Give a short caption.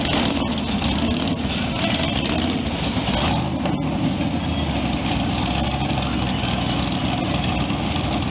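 Motorcycles running in street traffic: a loud, continuous engine rumble with no pauses.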